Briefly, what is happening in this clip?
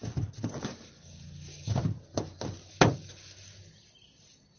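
Handling noise from a sand-filled satin plush lizard being squeezed in the hand: rustling fabric and shifting sand with a run of sharp clicks.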